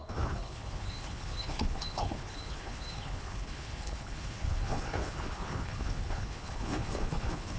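Low, steady background rumble with a few soft clicks and knocks scattered through it, and a faint short high tone repeating several times in the first few seconds.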